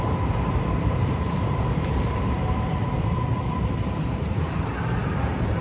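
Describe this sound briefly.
JR Hokkaido 733-series electric train running along the platform.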